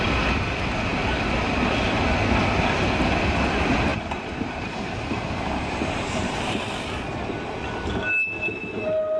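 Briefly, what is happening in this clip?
Blackpool open-top Boat tram running along street track: a rolling rumble of wheels on rail with a steady high squeal.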